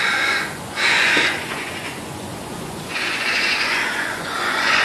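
Crow-family birds giving harsh, raspy caws: a few short calls at the start, another about a second in, then a longer run of calls from about halfway. These are alarm calls from a flock mobbing a cat in the tree.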